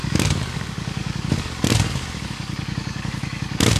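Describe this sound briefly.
Royal Enfield Super Meteor 650's parallel-twin engine running through aftermarket JD Custom slim twin mufflers, with four brief loud revs from throttle blips.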